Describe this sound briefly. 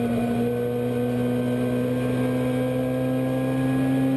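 Honda CRX race car's engine heard from inside the cockpit, pulling hard at high revs with its pitch climbing slowly.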